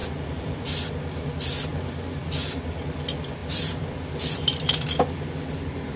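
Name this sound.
spray can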